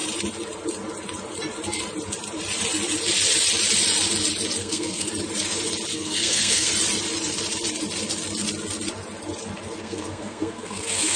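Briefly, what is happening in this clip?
Paniyaram batter balls sizzling in oil in a paniyaram pan, while a metal knife scrapes around the cups and flips them one by one. The sizzle swells louder in a few stretches, and a steady low hum runs underneath.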